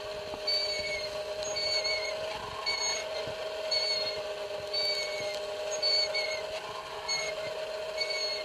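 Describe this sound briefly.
Rotisserie spit turning over charcoal.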